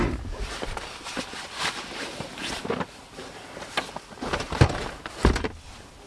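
Gear being loaded onto a truck's cloth bench seat: scattered knocks and thumps with rustling as an axe and a backpack are set down, the loudest thud about four and a half seconds in.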